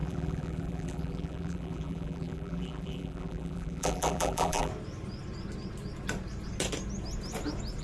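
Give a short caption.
Pliers clicking on a motorcycle's steel drive chain at the link.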